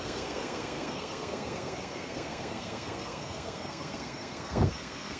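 Steady rushing of a swollen, muddy river in strong current. A brief low thump comes near the end.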